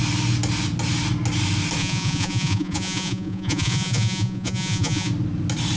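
Handheld plastic spray bottle misting hair, a quick run of hissing sprays with short pauses between them, over a steady low hum.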